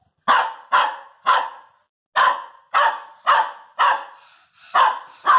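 Young terrier barking at another dog in play: nine short barks in three quick runs, about two a second.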